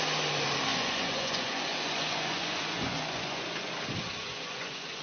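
Small pickup truck driving slowly past with its engine running, against a steady hiss of road and outdoor noise. Two low thumps come about three and four seconds in.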